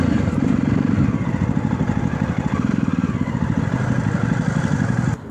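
Jawa 42 motorcycle's single-cylinder engine running at low speed, with a steady, even pulse of firing strokes. The sound stops abruptly about five seconds in.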